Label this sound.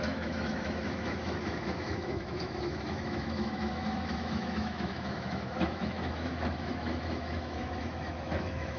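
skid steer sweeper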